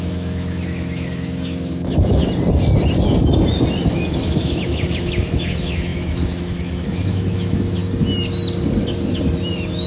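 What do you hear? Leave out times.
Small birds chirping in short, scattered calls over a faint steady hum.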